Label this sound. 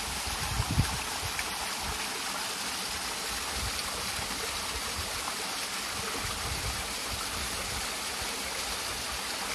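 waterfall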